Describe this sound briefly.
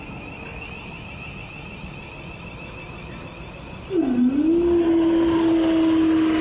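Two electric multiple-unit trains, a Southern Class 377 and a Thameslink Class 700, passing close by: wheels running over the rails under a steady high whine.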